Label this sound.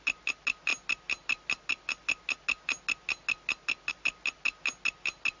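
ticking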